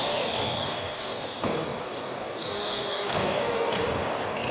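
Basketball bouncing on a hardwood court, a few separate bounces, with short high-pitched sneaker squeaks from players moving.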